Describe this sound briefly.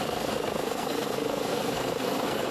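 Rescue helicopter's turbine and rotor running: a steady loud whine and rumble.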